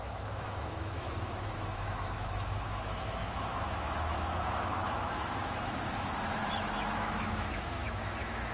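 Insects chirring steadily in a continuous high trill, over a low steady rumble.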